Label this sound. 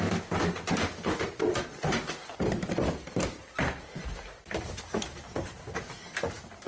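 footsteps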